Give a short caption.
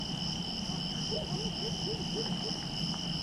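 Crickets trilling at night.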